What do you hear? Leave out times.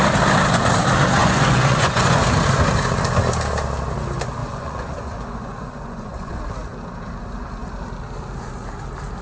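Motor vehicle engines running hard over rough ground, a tracked armoured transporter-tractor and a Lada Niva. The engine note is loud and shifts in pitch in steps.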